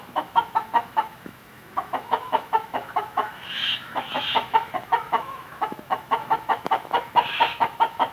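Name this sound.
chicken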